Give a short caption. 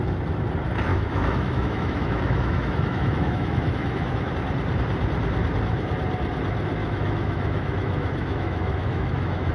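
A tractor engine runs steadily while driving along a road, heard from on board.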